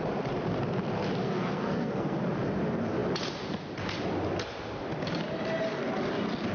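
Skateboard wheels rolling on a hard indoor floor, with several sharp clacks of the board between about three and six seconds in.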